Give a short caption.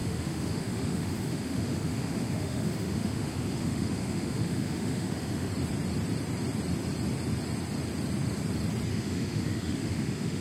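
Steady rushing of a flowing river, with a continuous high insect chorus over it.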